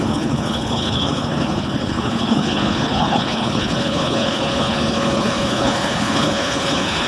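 Busy bus-stand din: a steady hum of vehicle engines mixed with background voices.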